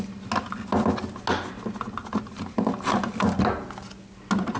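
Press-fit plastic wheels being pushed onto the output shafts of small plastic gearmotors on a plastic robot chassis: irregular clicks and knocks of plastic parts being handled on a wooden table.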